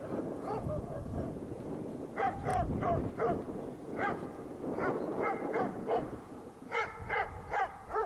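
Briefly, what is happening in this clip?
Dogs barking repeatedly.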